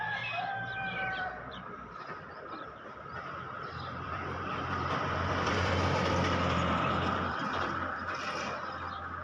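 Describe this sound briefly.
Outdoor ambience: many short bird chirps.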